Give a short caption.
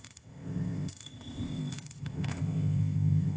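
Ratchet wrench turning a splined bottom-bracket removal tool to unscrew a bicycle's cartridge bottom bracket from the frame.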